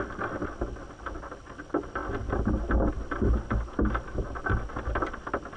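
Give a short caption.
Muffled rushing of river water heard underwater, uneven in level, with many small clicks and knocks scattered through it.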